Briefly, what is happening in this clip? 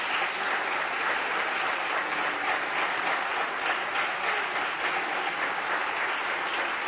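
Deputies applauding.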